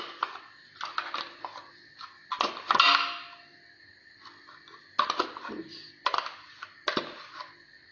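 A metal spoon scraping and tapping plain yogurt out of a plastic yogurt pot into a glass mixing bowl, in irregular clusters of clicks and scrapes, the loudest about three seconds in. A faint steady high whine runs underneath.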